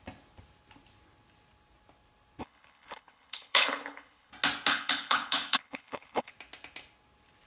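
Ratchet wrench clicking in quick runs, about seven clicks a second, as the single 10 mm bolt holding the shift-rod ball on the underside of an Audi 016 transmission is backed out. A few softer clicks come before and after the main run.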